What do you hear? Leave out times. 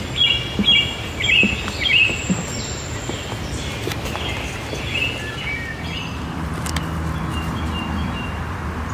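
Woodland ambience.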